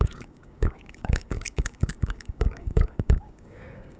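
Close-miked ASMR trigger sounds: irregular sharp clicks and taps, about three or four a second, several with a low thud.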